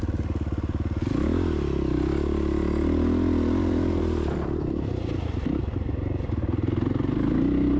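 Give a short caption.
Dirt bike engine running on a trail, the engine note rising and falling as the throttle opens and closes, with a few sharp knocks along the way.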